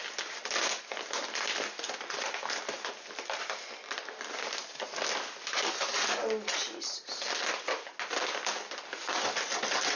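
Plastic postal mailer bag crinkling and tearing as it is pulled open by hand, a continuous run of irregular crackles and rips, with a sharp click about half a second in and another near the end.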